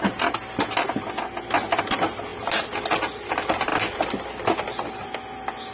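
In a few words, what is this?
printer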